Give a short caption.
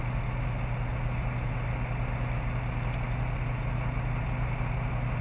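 Emergency vehicles' engines idling with a steady low hum.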